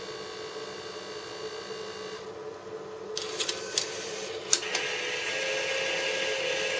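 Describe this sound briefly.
Flavia pack coffee vending machine brewing a cup.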